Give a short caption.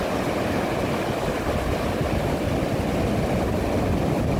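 Ocean surf breaking and washing up a beach, a steady rush of water, with wind buffeting the microphone and adding a gusty low rumble.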